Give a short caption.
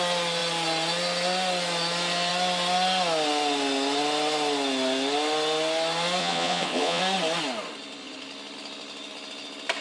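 Chainsaw cutting a tree trunk at full throttle in two long runs, its engine pitch dipping and rising as the chain bites into the wood.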